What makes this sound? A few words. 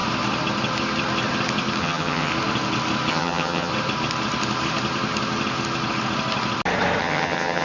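fire engine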